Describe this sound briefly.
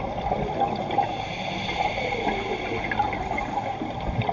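Scuba diver's regulator heard through an underwater camera housing.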